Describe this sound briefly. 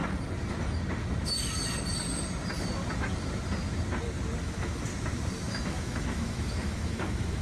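R62A subway cars running slowly past on elevated track.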